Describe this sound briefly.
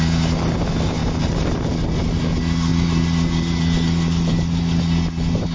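Ride-on rice transplanter's engine running steadily as the machine plants seedlings in a flooded paddy.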